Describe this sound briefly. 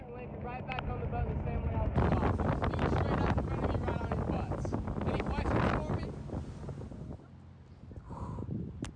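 Wind buffeting the microphone over the steady running of a motorboat's engine.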